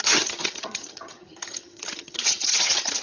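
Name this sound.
card pack wrapper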